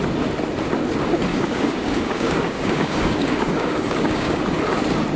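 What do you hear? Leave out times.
Fat bike ridden over snow while towing a two-roller trail groomer: a steady rumbling noise of tyres and rollers on the snow, with wind on the microphone. A few sharp clicks stand out now and then.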